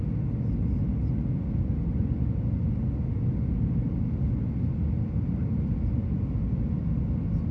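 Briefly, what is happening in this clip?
Steady cabin noise inside an Airbus A320-232 on approach: a low rumble of rushing air and its IAE V2500 turbofan engines, with a faint steady hum.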